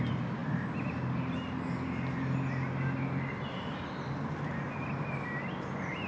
Risskov, Danmark - Birds singing in Mollerup Forrest
Birds singing in the forrest. Cars can be heard in the distance. It has just stopped raining, but it is still dripping a bit.
Recorded standing still using a parabolic microphone.
Risskov, Denmark, 19 June, ~14:00